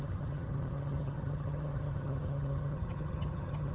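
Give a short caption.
Semi truck's diesel engine and road noise heard from inside the cab while driving: a steady low drone.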